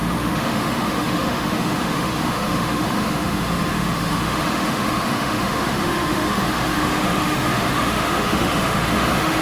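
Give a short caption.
JCB backhoe loader's diesel engine running steadily under load as the machine works through mud, a continuous low drone with no breaks.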